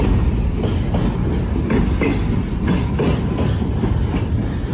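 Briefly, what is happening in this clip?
Freight train wagons rolling past at low speed over a steady rumble, their wheels knocking over the rail joints in a continual irregular clatter.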